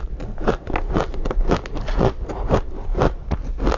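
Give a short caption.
Close-miked biting and chewing of matcha-flavoured powdery shaved ice.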